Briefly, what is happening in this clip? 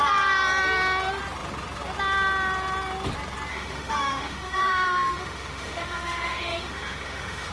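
A large vehicle's engine idling with a steady low hum, while voices call out over it in four drawn-out shouts.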